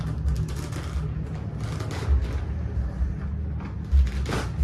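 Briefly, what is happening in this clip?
Paper gift wrapping and cardboard boxes being handled and unwrapped: irregular rustling and crinkling of paper with a few sharper clicks and taps, over a steady low hum.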